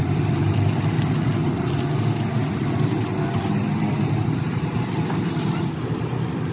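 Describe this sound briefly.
A vehicle engine running, its speed shifting up and down several times.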